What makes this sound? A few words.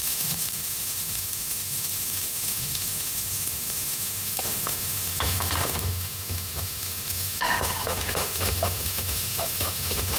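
frying food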